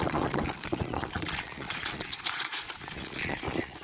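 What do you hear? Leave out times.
A plastic bag of popcorn crinkling and crackling in short bursts as it is handled and opened, over wind buffeting the microphone for the first two-thirds or so.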